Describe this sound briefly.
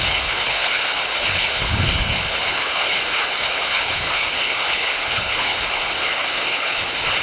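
Expired red pyrotechnic distress hand flare, 30-plus years old, burning with a steady hiss: the old flare still works.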